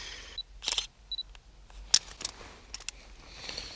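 Camera shutter clicks, several in the space of a few seconds, with two short high beeps among them.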